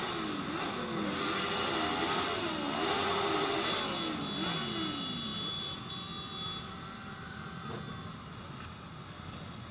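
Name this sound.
motorcycle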